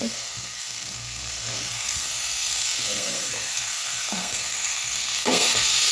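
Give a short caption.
Potatoes and tomatoes frying and sizzling in a wok while a metal ladle stirs and scrapes the pan.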